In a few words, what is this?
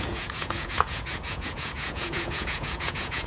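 cloth rubbing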